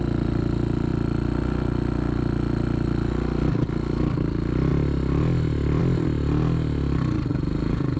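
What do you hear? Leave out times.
A series of knocks and clatters.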